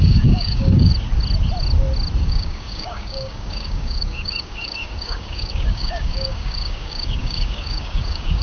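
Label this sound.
insect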